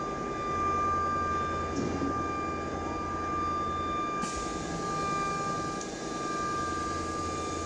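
ATC CNC router spindle running with a steady high-pitched whine over a steady low hum.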